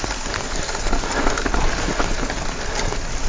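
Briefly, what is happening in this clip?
Mountain bike and rider crossing wet, muddy ground: an irregular spattering, crackling patter of tyres and feet in mud and water.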